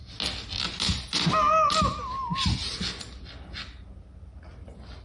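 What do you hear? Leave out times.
Husky sniffing and nosing at a treat caught under her paw on a wooden floor: quick sniffs and light taps and clicks.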